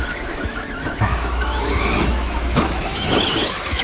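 Traxxas Slash RC truck's electric motor whining up and down with the throttle as it drives over dirt jumps, with its tyres scrabbling over dirt and leaves.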